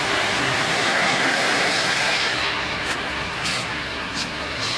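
Road traffic: a motor vehicle passes close by, its engine hum steady and its tyre and road noise swelling and then fading over the first few seconds. A few sharp clicks follow near the end.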